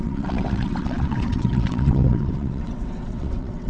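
Steady low rumble of a trolling boat's outboard motor, with water splashing and lapping against the boat, a cluster of light splashes about half a second in.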